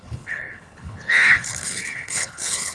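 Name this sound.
crow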